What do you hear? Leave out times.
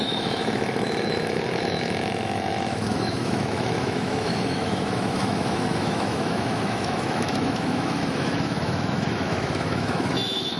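Busy street traffic: motorcycles and auto-rickshaws running, a steady dense mix of engine and road noise.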